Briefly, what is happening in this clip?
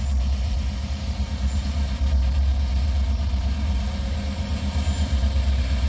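Approaching diesel freight train with a heavy low rumble.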